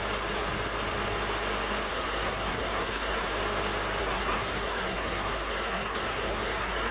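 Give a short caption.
Sawmill band saw running steadily and cutting through a log on a moving carriage.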